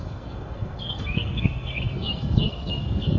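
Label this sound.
songbird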